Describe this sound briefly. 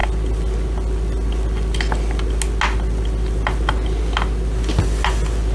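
Sparse, irregular light clicks and taps of hand tools and small parts as the ignition coil on a Stihl 025 chainsaw is fitted and its mounting screws worked, over a faint steady hum.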